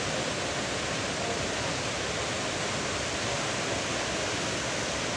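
A waterfall: water falling with a steady, even rush.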